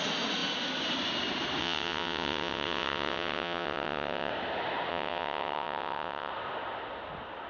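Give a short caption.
Jet aircraft passing overhead.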